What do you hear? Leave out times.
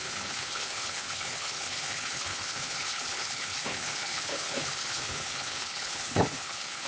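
Chicken pieces with onion and garlic sizzling in a pot, a steady frying hiss with a few light clicks.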